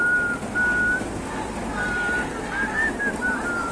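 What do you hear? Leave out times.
A person whistling a slow tune.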